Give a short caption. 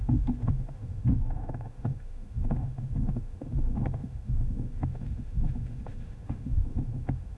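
Wind rumbling on the microphone and water moving around a fishing kayak at sea, with scattered short clicks and knocks from handling gear on the boat.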